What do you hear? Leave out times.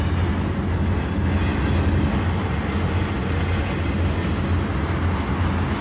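Diesel locomotive sound running steadily under power: an even, continuous low drone with rail noise, with no change in engine pitch.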